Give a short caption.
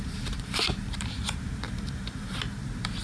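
Tarot cards being picked up and laid down on a spread on a table: scattered light taps and slides of card on card.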